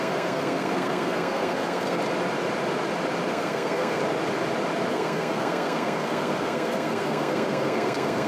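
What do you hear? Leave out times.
Steady road and engine noise inside the cabin of a moving car.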